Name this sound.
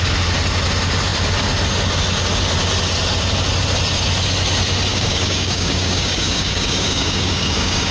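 halftrack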